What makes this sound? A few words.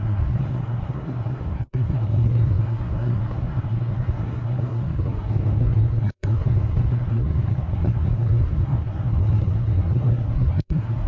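rumble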